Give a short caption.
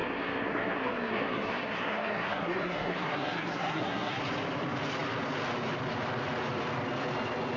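Airbus Beluga XL's two Rolls-Royce Trent 700 turbofans at takeoff power as it climbs out.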